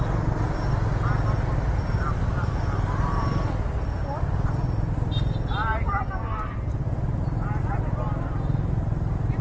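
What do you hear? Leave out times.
Busy street-market ambience.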